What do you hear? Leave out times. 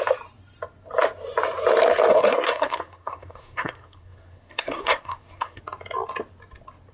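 Hard plastic toy car being handled: irregular clacks, knocks and rustling as it is moved about and a plush toy is pushed into it.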